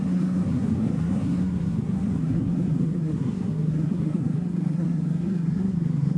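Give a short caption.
Motorboat engine towing a wakeboarder.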